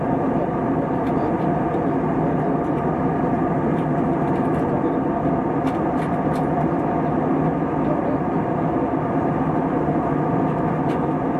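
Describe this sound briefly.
Steady drone of an Airbus A320 heard from inside the cabin: an even rush of engine and air noise with a few held tones over it, unchanging in level throughout.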